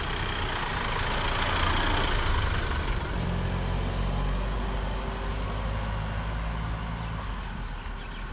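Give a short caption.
Isuzu D-Max ute driving on a dirt and gravel track, engine and tyre noise running steadily.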